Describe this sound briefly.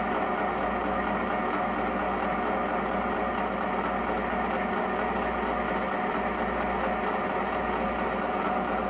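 South Bend metal lathe running steadily under power feed, its boring bar cutting inside an unhardened A2 tool-steel blank. A constant drone of the motor and gear train, with a thin high whine over it.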